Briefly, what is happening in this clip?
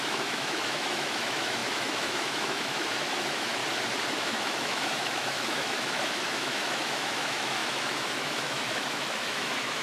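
A few faint bird chirps over near quiet.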